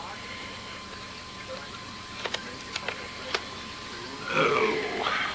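Steady background hiss and hum with a few light clicks in the middle, and a low murmured voice near the end.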